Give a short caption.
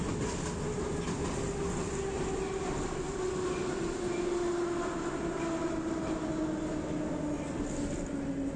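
81-717.5M Moscow metro car running through a tunnel, heard from inside: a loud, steady roar of wheels on rail.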